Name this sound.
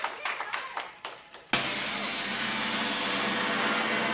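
gong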